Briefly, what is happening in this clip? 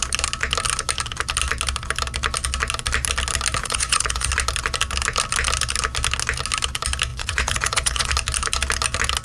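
Fast, continuous typing on a Keychron Q1 aluminium gasket-mount keyboard with pre-lubed Gateron Phantom red switches.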